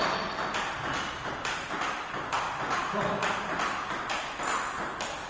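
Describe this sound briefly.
Table tennis rallies: the ball clicks back and forth off the bats and the table.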